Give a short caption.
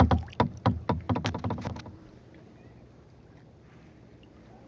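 Kayak on calm water: a low steady background with a couple of single clicks.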